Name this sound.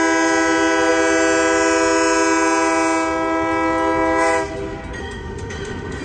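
train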